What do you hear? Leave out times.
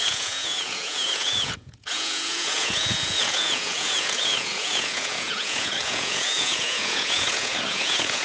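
Saker 20V mini battery chainsaw cutting through a dead pine branch about 5 inches thick, its motor whining with a wavering pitch under load.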